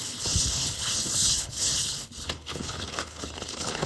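Palms rubbing rice paper down onto an inked gel printing plate, a soft swishing that swells with a few strokes in the first half. It goes quieter in the second half, with a few small crackles.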